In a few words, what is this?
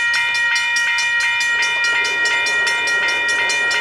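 train horn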